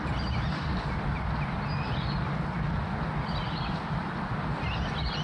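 Birds chirping in short, scattered calls over a steady low rumble.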